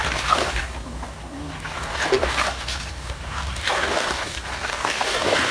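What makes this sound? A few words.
water splashing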